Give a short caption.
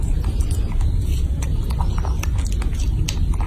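Baby macaque chewing and biting into strawberries: scattered small mouth clicks and smacks over a steady low hum.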